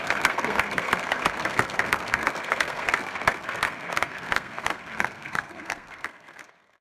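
Audience applauding with dense, irregular clapping that fades out and stops near the end.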